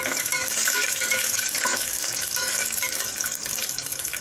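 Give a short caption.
Thin coconut slices sizzling in hot coconut oil in a pressure cooker, with mustard seeds popping, while a spoon stirs and scrapes them around the bottom of the pan.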